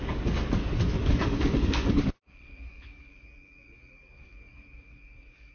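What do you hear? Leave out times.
Indian Railways express coaches rolling past close by as the train pulls out, a loud rumble with the wheels clacking over rail joints.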